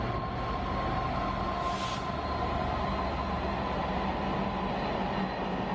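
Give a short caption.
DB Cargo Class 66 diesel locomotive running past and moving away, its two-stroke V12 engine giving a loud, steady note over wheel and rail noise.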